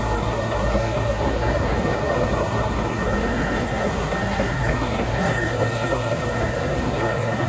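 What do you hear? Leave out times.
A 2019 Dynapac SD2500CS crawler asphalt paver travelling on its tracks: its diesel engine running steadily, with a steady high whine over the engine note.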